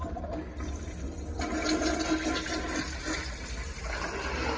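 Flushometer toilet flushing: rushing, swirling water that grows louder about one and a half seconds in as the bowl drains.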